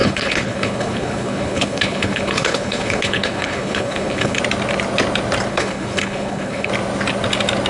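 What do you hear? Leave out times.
Typing on a computer keyboard: irregular runs of keystrokes and single key presses with short pauses between them, a few keys struck harder than the rest.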